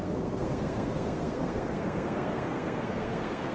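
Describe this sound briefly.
Ocean surf breaking on a sandy beach, a steady rushing wash that swells and eases in slow surges as waves come in.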